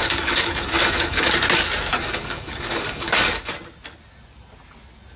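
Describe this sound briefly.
A battered Harbor Breeze ceiling fan rattling and clattering as it is struck.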